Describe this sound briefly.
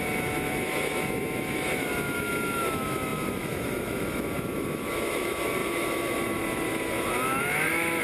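FPV drone's electric motors and propellers whining steadily, heard from the onboard camera.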